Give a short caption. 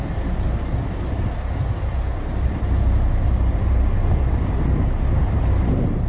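Wind buffeting the microphone over a steady low rumble on a boat at sea.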